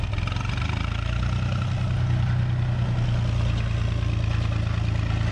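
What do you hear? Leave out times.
Tractor diesel engine running steadily while driving along, close by.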